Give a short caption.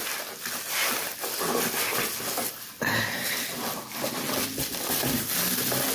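Bubble wrap crinkling and rustling as hands dig into a cardboard box and lift out a wrapped die-cast toy bus.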